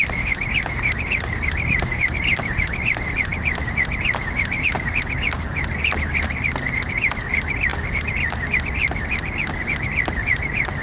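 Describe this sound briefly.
Rogue SR1S bearing speed rope spinning fast during continuous skipping, ticking lightly on the concrete each time it strikes the ground, with a high wavering whir that pulses in time with the turns.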